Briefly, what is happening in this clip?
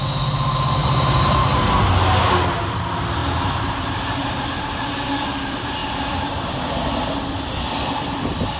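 Class 66 diesel-electric freight locomotive, with its two-stroke V12 diesel, passing close by at speed.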